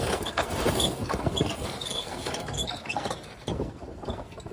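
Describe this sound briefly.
Sailing yacht's deck gear and lines working in strong wind: a run of clicks and knocks.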